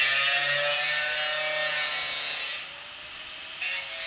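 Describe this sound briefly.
Angle grinder cutting metal: a loud grinding hiss over a motor whine that sags under load.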